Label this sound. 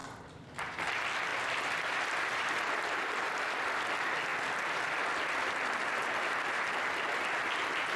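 applause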